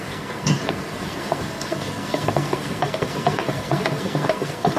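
Wire balloon whisk stirring chocolate cake batter by hand in a stainless steel bowl, its wires tapping the bowl in quick, irregular clicks.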